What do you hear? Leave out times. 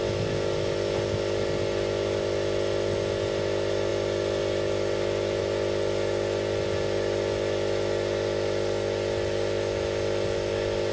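Air compressor running steadily, an unchanging mechanical hum with no pauses.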